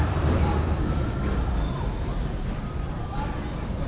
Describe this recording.
Guanyua junction on a Saturday morning. Busses criss-crossing the county–and island–interchange on the side of the street here. Recorded on a Sony PCM-M10 with build-in microphones.